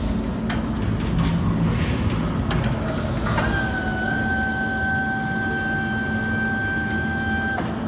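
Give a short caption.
Robotic welding cell in motion. Short hissing bursts and clicks come first.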